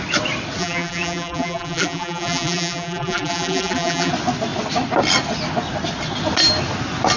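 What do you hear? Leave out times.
Cleaver chopping herbs on a thick wooden chopping board: irregular sharp knocks of the blade hitting the wood.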